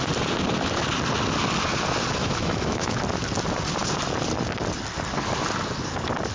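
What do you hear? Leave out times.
Wind rushing over the microphone of a bicycle-mounted camera at speed downhill, mixed with road noise from a car following close behind. Irregular sharp knocks and rattles come through it all along.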